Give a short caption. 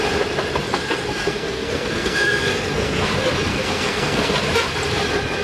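Freight cars (covered hoppers and tank cars) rolling past on steel wheels: a steady, loud rumble with the clickety-clack of wheels over rail joints.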